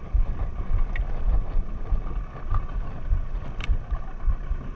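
Wind buffeting the microphone on an open fishing boat at sea, with a faint steady hum underneath. A few light clicks come through, with one sharp click about four seconds in.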